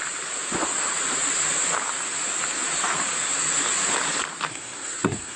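Steady high-pitched chorus of insects, with a few soft knocks or footsteps, the sharpest about five seconds in.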